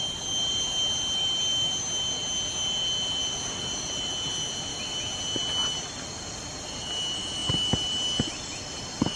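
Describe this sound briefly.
Insects in the forest keep up a steady high-pitched whine.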